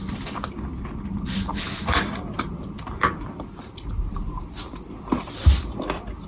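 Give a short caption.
Close-up chewing of fresh tomato and cucumber salad, with wet mouth sounds.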